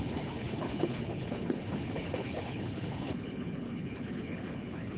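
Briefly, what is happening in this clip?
Express passenger train running at speed, heard from a coach window: the steady rumble and rush of the coaches' wheels running on the rails.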